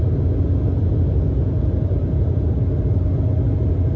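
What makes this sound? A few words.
jet engine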